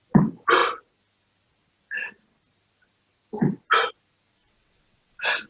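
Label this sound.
breathing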